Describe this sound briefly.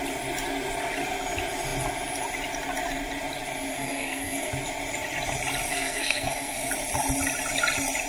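Water heard underwater through a sealed waterproof camera housing.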